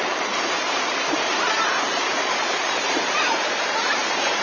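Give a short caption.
Water rushing steadily down a rocky cascade into a river pool.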